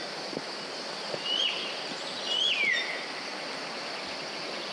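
Outdoor hillside ambience: a steady high insect drone with a bird calling twice, about one and a half seconds in and again near three seconds, the second call a whistle that rises and then slides down. A few faint taps are also heard.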